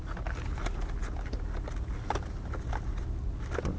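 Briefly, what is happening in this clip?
Handling noise of clothing and belongings being moved and rummaged through inside a vehicle: rustling with scattered sharp clicks and knocks, over a steady low rumble.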